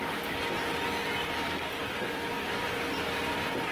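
A stair-climbing machine with revolving steps running steadily, a mechanical hum with a few steady tones; it drops a little in level about two seconds in.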